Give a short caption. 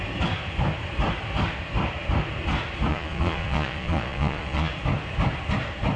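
Bulleid West Country class three-cylinder steam locomotive getting a train under way.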